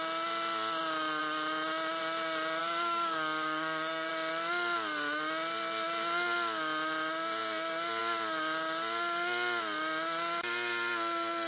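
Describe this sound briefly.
Two-stroke chainsaw cutting into a log at steady high revs.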